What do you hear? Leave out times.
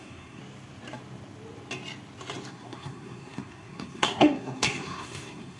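Chicken pieces sizzling in a steel wok as the last of their liquid cooks off.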